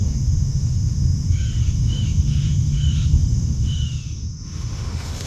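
Canada geese on the ground close by give about five short honking calls, a little over a second in, each rising and falling. Crickets keep up a steady high drone throughout, over a low rumble.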